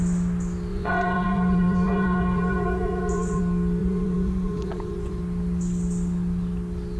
St.Lubentius, Dietkirchen - church bells
evening church bells of St.Lubentius basilica
(Sony PCM D50, DPA4060)